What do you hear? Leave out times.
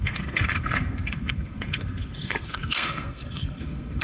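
Bicycle being handled.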